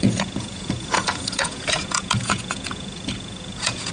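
Plastic clicks and taps as the grey plastic housing of an ARO radio module is handled and fitted onto the white plastic head of a Maddalena water meter: a scattering of short, sharp clicks, bunched in the first couple of seconds, with one louder click about four seconds in.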